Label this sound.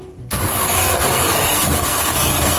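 hand mixer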